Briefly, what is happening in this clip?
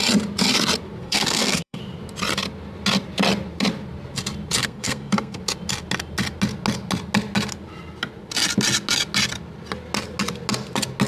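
Thick frost built up inside a freezer being scraped.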